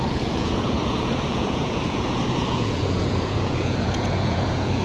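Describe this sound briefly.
Steady rush of river water spilling over a low concrete dam.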